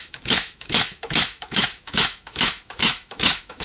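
Pneumatic nail gun firing nails into the wood of a drawer box: ten sharp shots in a steady run, about two and a half a second.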